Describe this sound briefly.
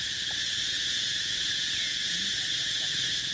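Steady, unbroken high-pitched drone of an insect chorus, with a few faint short chirps over it.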